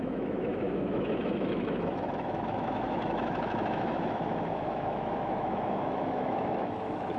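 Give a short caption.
Diesel-electric locomotive running under power with a train, a steady engine sound.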